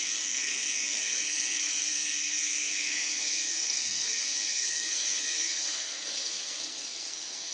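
Small electric welding positioner's motor and gear drive running: a steady high whine and hiss over a low hum. The hum fades and the level drops slightly about six seconds in.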